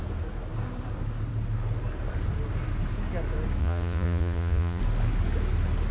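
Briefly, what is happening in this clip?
A motorboat's engine running steadily at slow cruising speed, a low hum under wind noise on the microphone, growing gradually louder.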